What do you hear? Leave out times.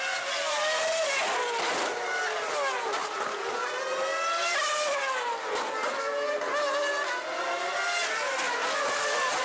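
Formula One cars' 2.4-litre V8 engines screaming past at high revs, one after another, the pitch of each rising and falling as it passes and changes gear.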